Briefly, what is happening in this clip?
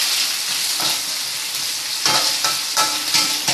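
Pieces of fried salted jambal fish and meatballs sizzling in a wok over a gas flame.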